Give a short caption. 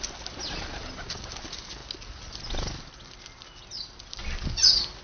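Garden birds chirping around a seed feeder, with wings flapping as small birds land and take off.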